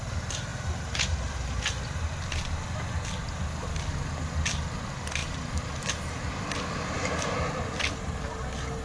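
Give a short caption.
A steady low outdoor rumble with about ten sharp clicks at uneven intervals.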